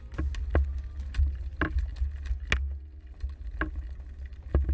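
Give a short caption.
Underwater sound of a Whitty square-bill crankbait on the retrieve.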